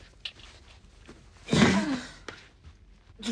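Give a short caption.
A woman being strangled: a series of short choking gasps and strained breaths.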